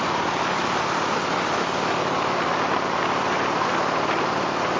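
Loud, steady rush of strong wind on the microphone over a Harley-Davidson V-twin motorcycle engine running at highway speed.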